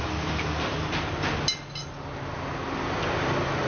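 Steady road traffic noise with an engine's low hum, and a short clatter just under one and a half seconds in.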